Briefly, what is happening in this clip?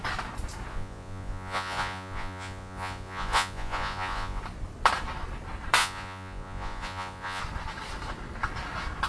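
Flat plastic lanyard (scoubidou) strands being woven by hand into a stitch: a quiet, irregular run of short scrapes and clicks as the stiff plastic strands are bent, slid past each other and tucked through loops.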